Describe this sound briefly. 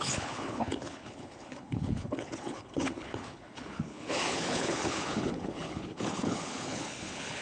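Cardboard shipping box being handled and shifted: several separate knocks and bumps.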